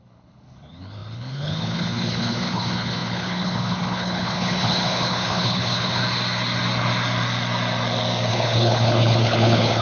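Zenith STOL light aircraft's engine and propeller opening up to full power for a short take-off. The pitch rises over about a second, starting about a second in, then holds steady at full throttle through the take-off roll and climb-out, growing a little louder near the end.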